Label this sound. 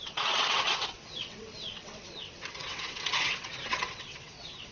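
snail shells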